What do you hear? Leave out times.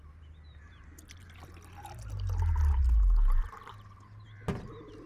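Small birds chirping steadily in the background, with a few sharp clicks and knocks.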